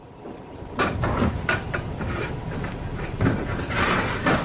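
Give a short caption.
Work noises inside an open-top trailer with a wooden floor and metal roof bows.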